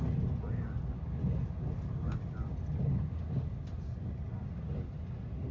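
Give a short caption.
Interior running noise of a TEMU2000 Puyuma tilting electric multiple unit at speed, heard inside the carriage: a steady low rumble with a few sharp knocks from the wheels and track.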